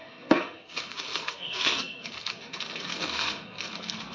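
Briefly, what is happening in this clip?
Irregular clicks, taps and rattling of a plastic-and-metal motorcycle phone mount being handled and tried in place.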